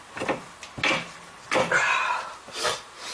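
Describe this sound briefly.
Hammer blows on metal at a car's rear suspension.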